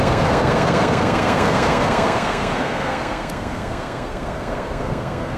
Beigan Township, Taiwan - sound of the waves
Sound of the waves
Zoom H6 +Rode NT4
13 October 2014, 17:46